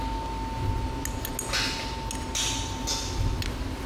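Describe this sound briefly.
Light metallic clicks, taps and short scrapes as small screws and the steel joystick bracket are worked on a cast-iron hydraulic control valve, over a faint steady high tone.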